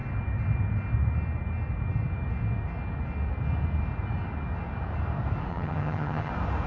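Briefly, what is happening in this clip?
Steady low vehicle rumble with a hum underneath.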